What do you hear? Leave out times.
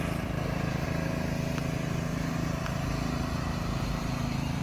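Small engine of a motorized roofing material cart running steadily as the cart is driven along.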